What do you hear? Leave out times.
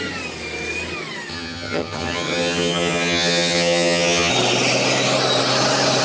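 Heavy diesel earthmoving machine's engine revving up and settling again and again as it works, about six rises in all, with a high whine that rises and falls along with the engine.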